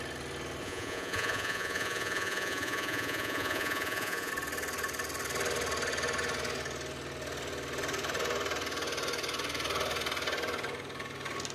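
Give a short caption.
Scroll saw running and cutting wood with a standard blade: a steady motor hum under the buzz of the reciprocating blade, heard turned down. The sound eases briefly a couple of times as the piece is turned and fed along the line.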